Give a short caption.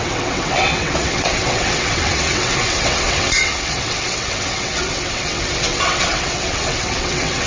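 Noodles and vegetables sizzling in a hot pot as they are stir-fried, with a spatula scraping and knocking against the pot now and then.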